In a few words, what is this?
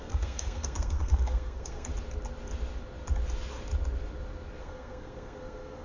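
keyboard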